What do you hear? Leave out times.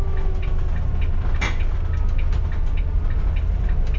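Bus driving along a city street, heard from inside: a steady low engine and road rumble with frequent short rattles and clicks, and a faint whine that rises and falls with the bus's speed.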